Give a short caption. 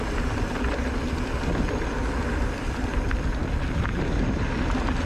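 Giant Reign E+ electric mountain bike rolling along a dirt fire road: a steady rumble of tyres on packed dirt, with constant small rattles and clicks from the bike and the loose ground.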